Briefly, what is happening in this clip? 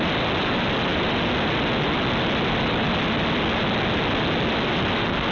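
Loud, steady rush of airflow noise over the microphone of a camera mounted on a ParkZone T-28 Trojan electric RC plane in flight.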